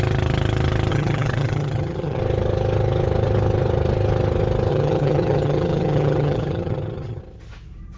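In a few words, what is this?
boat engine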